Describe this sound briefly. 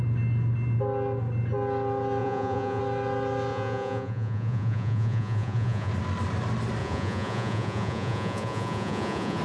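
BNSF GE ES44DC diesel-electric locomotives sounding their air horn for the grade crossing: a blast, a brief break.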